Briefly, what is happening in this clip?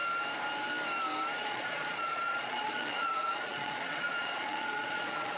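Hoover Zen Whisper canister vacuum running with its power brush nozzle pushed over carpet: a steady rush of air under a high motor whine that wavers slightly in pitch.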